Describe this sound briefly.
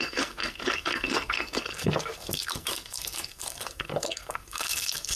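Close-miked biting and chewing of a crispy, spicy-coated fried chicken leg, the crust crunching and crackling in quick dense clicks.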